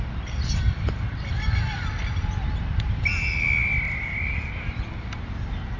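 A referee's whistle blows once, a single steady blast of about a second and a half, about halfway through, over a low background rumble with faint distant shouts and a few sharp knocks.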